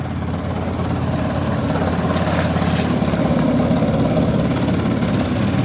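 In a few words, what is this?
engine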